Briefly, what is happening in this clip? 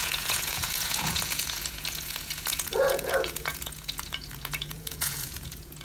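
Chicken pieces sizzling and crackling in hot oil in a frying pan, with a metal slotted skimmer scraping the pan as they are lifted out. The sizzle fades away as the pan empties.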